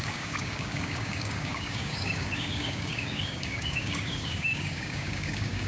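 Shallow river water running over stones: a steady rush, with faint short high chirps in the middle.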